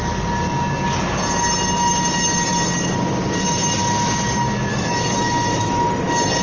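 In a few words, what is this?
locomotive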